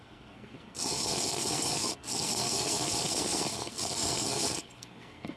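Breathy rushing noise of a man breathing hard through his nose into a close microphone while gulping beer: three rushes of a second or more each, starting and stopping sharply.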